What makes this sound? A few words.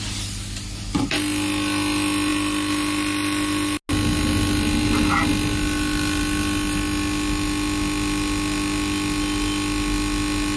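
machine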